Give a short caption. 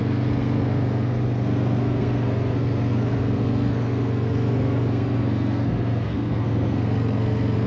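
Harley-Davidson Evolution Fat Boy's air-cooled V-twin engine running steadily at highway cruising speed, with an even rush of wind and road noise.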